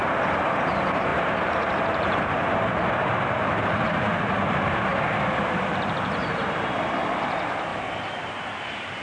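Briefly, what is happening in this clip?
Boeing 787-8 jet engines roaring as the airliner rolls out on the runway after landing, with a faint tone sliding slowly downward.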